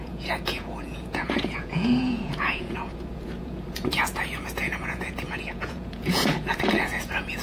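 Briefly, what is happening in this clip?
Close-up mouth sounds, wet clicks and chewing-like smacks, scattered through, with a few short stretches of quiet muttered or whispered voice.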